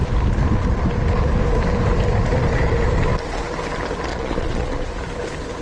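Wind buffeting a handlebar-mounted camera, mixed with gravel bike tyres crunching and rattling over a dirt and gravel track, plus a faint steady tone. The heavy wind rumble drops sharply about halfway through, and the tyre noise carries on.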